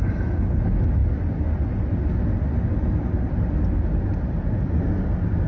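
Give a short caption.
Moving car's road and engine noise.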